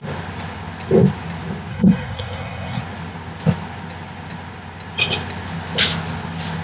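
A quiet room with a faint steady hum, broken by a few short soft knocks, the sharpest about one and a half seconds in, and a few lighter clicks in the second half.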